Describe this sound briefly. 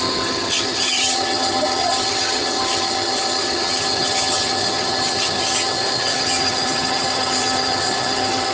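High-pressure washer running steadily, its motor and pump whining under a hissing water jet that is sprayed onto a motorcycle's engine.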